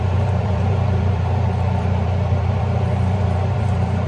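Steady low mechanical hum, unchanging throughout, as of a running fan or motor.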